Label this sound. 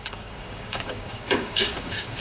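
screwdriver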